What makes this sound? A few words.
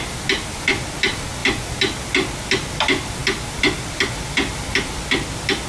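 clock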